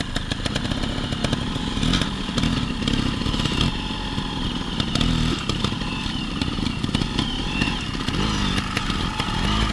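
Off-road motorbike engine running and revving up and down while being ridden, with knocks and rattles throughout.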